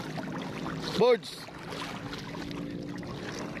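Steady low hum of a distant boat engine running, with one short, loud vocal shout about a second in.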